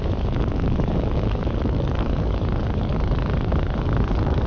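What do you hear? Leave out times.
Steady rush of airflow buffeting the microphone of a camera flying under a parachute canopy, loudest as a low rumble.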